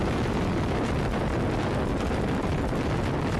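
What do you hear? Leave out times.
Wind buffeting the microphone of a camera mounted on a moving motorcycle, a loud steady rumble of wind and road noise with no clear engine note.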